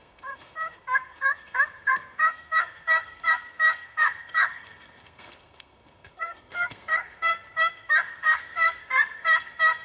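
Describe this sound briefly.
Slate-over-glass turkey pot call worked with a hickory striker.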